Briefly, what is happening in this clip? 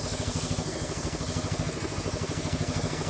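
Air compressor running steadily with a rapid low chugging, under the hiss of a spray gun laying on base coat.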